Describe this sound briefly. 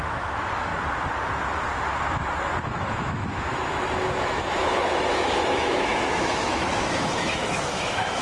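Class 37 diesel locomotive 37405.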